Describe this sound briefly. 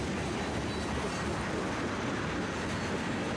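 Freight cars of a Norfolk Southern manifest train rolling past (covered hoppers, a tank car, gondolas): a steady din of steel wheels on rail.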